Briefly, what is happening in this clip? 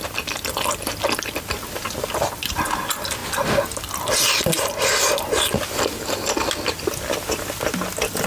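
Close-miked eating: biting into and chewing big steamed pork momos dipped in tomato achar, a run of irregular wet smacking, slurping and chewing sounds.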